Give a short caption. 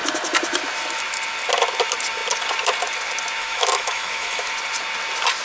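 Kral Puncher Jumbo .25 PCP air rifle being handled and reassembled, its metal action and bottle fitted into the wooden stock: scattered clicks and knocks of metal on wood and metal, some close together. A faint steady hum lies underneath.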